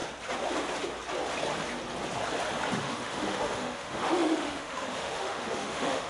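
Floodwater covering a room's floor sloshing and splashing as several people wade through it, an irregular, continuous swishing.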